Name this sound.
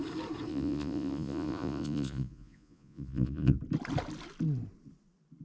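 boat motor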